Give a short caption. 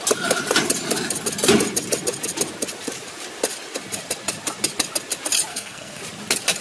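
Long-handled machete blade chopping and scraping into hard, dry earth.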